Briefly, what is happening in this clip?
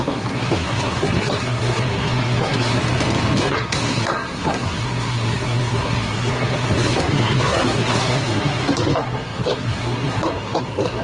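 Food sizzling in a wok, with a metal ladle knocking and scraping against the wok many times in quick irregular strokes, over a steady low hum.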